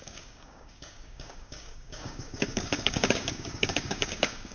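Paintball fire: a rapid string of sharp pops, several a second, starting about two and a half seconds in and stopping about two seconds later.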